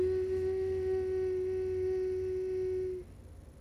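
A young woman humming one long closed-mouth 'nnn' on a steady pitch for about three seconds, stopping well before she speaks again.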